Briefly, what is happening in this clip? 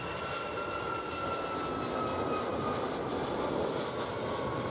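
Jet airliner engines passing low overhead on landing approach, the first a Boeing 757.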